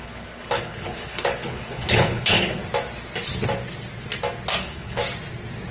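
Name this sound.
faucet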